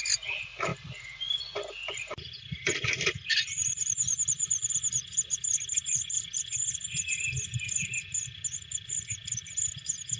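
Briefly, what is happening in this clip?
Great tit nestlings begging in the nest box: a steady stream of rapid, very high chirping notes while the parents feed them. Several sharp knocks are heard.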